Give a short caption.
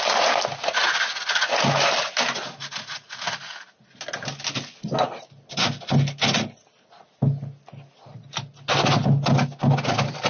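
Dried popcorn kernels poured from a crinkling plastic bag through a paper funnel into a wet leather costrel, making a steady rattling hiss in two long pours. Scattered clicks and knocks follow as the filling is packed down with a wooden stick.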